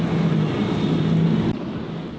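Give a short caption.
Boston Whaler's triple Mercury outboard engines running at speed through chop.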